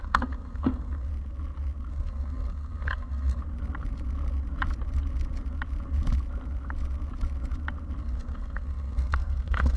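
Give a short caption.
Mountain bike ridden fast over a rough dirt singletrack, heard from a camera carried on the bike or rider: a steady low rumble of wind and vibration with frequent clicks and rattles as the wheels hit stones and roots.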